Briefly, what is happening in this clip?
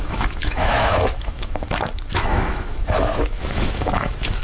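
Noodles slurped up out of a soupy bowl in several short, noisy draws, with wet chewing and mouth clicks between them.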